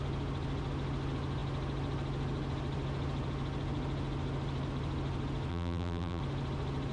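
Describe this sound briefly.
Robinson R44 helicopter in cruise flight, heard from inside the cabin: a steady, unchanging drone of engine and rotor with a constant low hum.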